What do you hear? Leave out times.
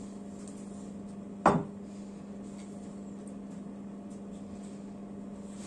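Kitchen utensils and a glass bowl clinking and knocking on a plastic cutting board: scattered clatters.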